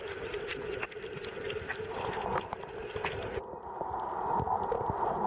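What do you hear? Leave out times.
Underwater ambient noise picked up by a camera, a muffled rumble with scattered sharp clicks.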